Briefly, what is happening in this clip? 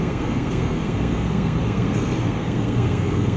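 Two-colour UV-curing screen printing machine with three servo motors running, a steady mechanical hum and rumble with a few short clicks scattered through it.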